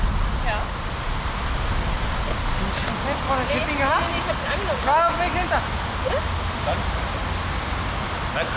Berliner Vorstadt, Potsdam, Deutschland - Volleyball
Beachvolleyball auf dem Gelände der Schiffbauergasse